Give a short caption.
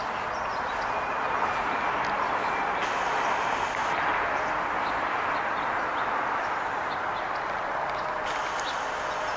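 Steady outdoor background noise.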